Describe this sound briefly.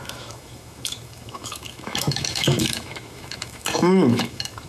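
Close-up eating sounds: chewing and mouth noises of a forkful of baked penne pasta with peas and tomato sauce, with a few sharp clicks.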